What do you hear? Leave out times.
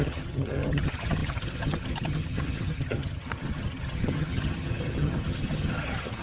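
Mountain bike ridden down a dirt singletrack: tyres rolling over dirt and roots, the bike rattling over bumps with many short knocks, and the rear freehub ratcheting as the rider coasts.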